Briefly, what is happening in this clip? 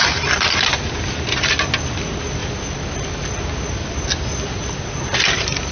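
Chopsticks clicking and tapping against a blue enamel camp plate as side dishes are placed beside the rice, in short scattered taps, some in quick clusters. A steady high-pitched drone runs beneath.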